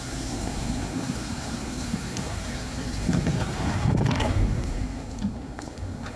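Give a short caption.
Cooking and handling sounds: scattered clicks, knocks and clinks of utensils and dishes.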